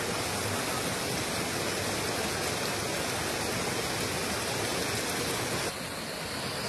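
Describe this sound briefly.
Waterfall stream rushing over granite boulders in small cascades: a steady rush of water.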